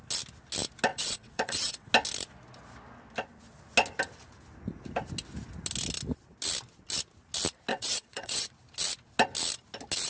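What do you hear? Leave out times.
Hand ratchet wrench clicking in runs of short strokes as a bolt is turned out.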